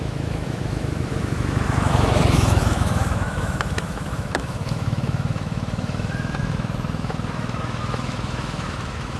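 A motor vehicle passing, its noise swelling to a peak about two seconds in and then fading, over a steady low rumble. A few sharp clicks come around three and a half seconds in.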